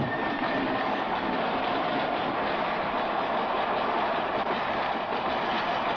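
A heavy ski boot drops onto the compartment floor with a thud, followed by the steady running noise of a moving train carriage.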